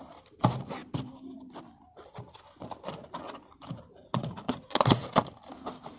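Thin cardboard medicine carton being handled and opened by hand: a run of irregular crackles and clicks of the paperboard flaps, loudest about four and a half seconds in.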